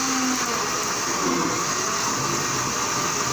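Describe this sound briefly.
Electric blender running steadily at full speed, blending mango and milk into juice.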